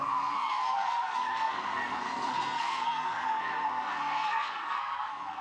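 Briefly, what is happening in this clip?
Car tyres squealing in long, wavering drifts, with engines revving underneath.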